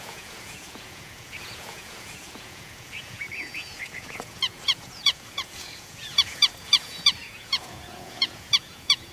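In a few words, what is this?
animal call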